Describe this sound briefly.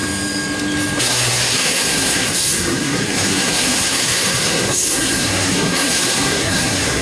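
Double-stack intermodal well-cars rolling past at track side: steady wheel-on-rail noise swelling each time a set of wheels goes by. A thin, high, steady whine comes and goes.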